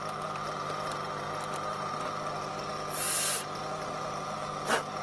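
Small nitro glow engine of a 1/8-scale RC GT car idling steadily. A short loud hiss comes about two and a half seconds in, and a sharp click near the end.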